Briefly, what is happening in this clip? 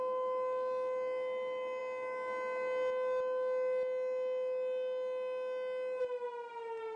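Outdoor tornado warning siren sounding loud and close during its scheduled test: one steady tone.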